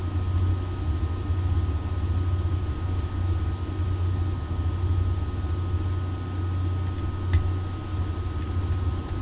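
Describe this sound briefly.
Steady low hum with light hiss of background room noise, including a faint thin steady tone.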